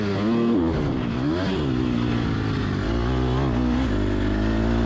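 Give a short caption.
KTM 250 SX-F four-stroke single-cylinder motocross engine under hard riding, its pitch climbing as it revs out and dropping back at each shift or roll-off, over and over.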